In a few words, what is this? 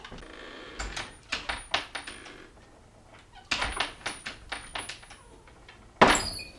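keyboard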